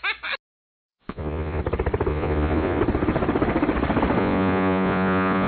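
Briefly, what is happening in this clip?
Rapid machine-gun fire in several cut-together bursts, with gaps between them.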